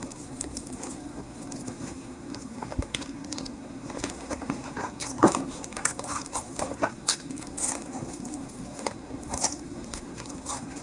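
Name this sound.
chewing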